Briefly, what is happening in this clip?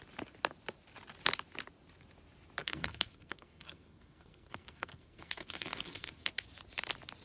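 Clear plastic sachets of small squishy toys crinkling as they are handled, in irregular bursts with short quiet gaps.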